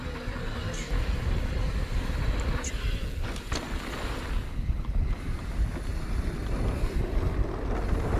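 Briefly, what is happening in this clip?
Wind buffeting a helmet-mounted GoPro's microphone as a mountain bike rides fast down a dirt jump trail, with tyre noise and rattles and knocks from the bike.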